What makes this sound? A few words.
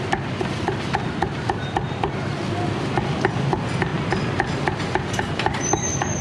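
cleaver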